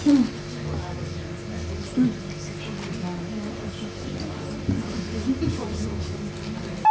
kino 813 - formen der fremdheit
26.01.2009 20:45 filmclub 813 cinema, disruption of the screening of an experimental movie called "formen der fremdheit" by karola schlegelmilch. silence, hum from the speakers, muttering in the audience.